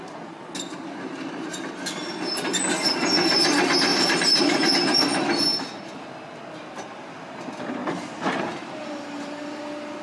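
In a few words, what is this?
hydraulic breaker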